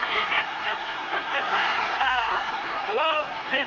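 Stadium crowd cheering a goal, the roar swelling to a peak midway and easing off, with a man's voice over it near the end.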